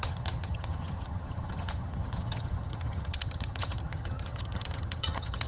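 Wood bonfire crackling, with irregular sharp pops over a steady low rumble.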